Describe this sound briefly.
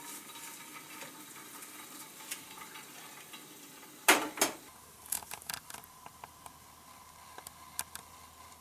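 Boiled water poured from a pot into a mug or bowl, the pouring note rising in pitch as the vessel fills.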